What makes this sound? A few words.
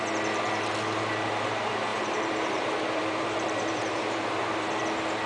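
background noise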